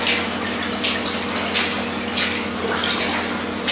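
Pool water splashing and lapping as a dog swims, over a steady low hum from the pool's pump.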